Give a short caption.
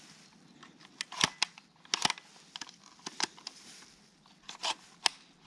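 Handling noise from a CYMA CM.041SD6 airsoft MP5 SD6 replica as it is turned over in the hands.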